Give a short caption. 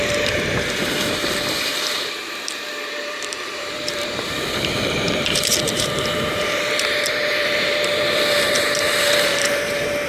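Skis sliding over snow with wind rushing past the camera's microphone.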